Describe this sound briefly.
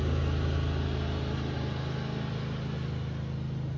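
Small engine running steadily.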